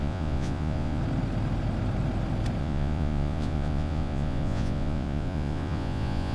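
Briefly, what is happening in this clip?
Volkswagen Passat B5.5's 2.5-litre V6 TDI turbodiesel idling steadily.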